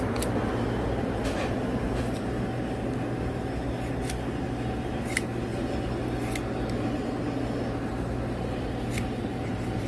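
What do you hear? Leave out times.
Utility-knife blade scraping and shaving a slender wooden fishing float.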